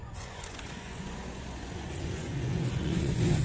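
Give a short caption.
Aerosol spray-paint can hissing in repeated spurts of varying length, stopping and starting with short breaks as paint is laid onto a wall.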